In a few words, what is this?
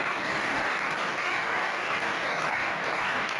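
applause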